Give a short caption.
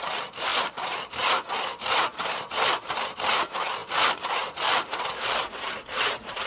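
Freshly sharpened and set one-man crosscut saw cutting through a log. A few irregular starting strokes come first.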